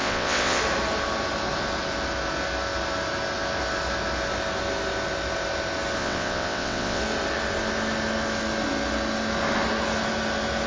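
Steady mechanical drone with several constant tones running through it; a lower tone joins about seven seconds in.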